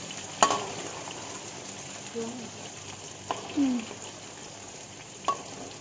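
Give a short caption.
Shallots, garlic and ginger frying in a steel wok of hot oil: a steady sizzle that slowly dies down as they soften. A metal ladle stirs and knocks against the wok now and then.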